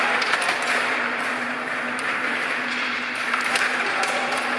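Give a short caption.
Stiga rod table hockey in play: a fast, irregular clatter of the plastic control rods being spun and pushed, with the puck and plastic players clicking and knocking against each other and the boards. A steady low hum sits underneath.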